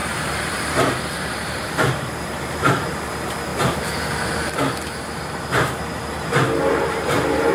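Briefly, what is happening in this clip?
Steam locomotive whistle sounding a steady chord of several notes.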